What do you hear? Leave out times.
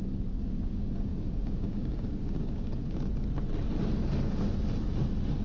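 Automatic drive-thru car wash machinery running around the vehicle: a loud, steady rushing of spray or blowers with a low hum underneath.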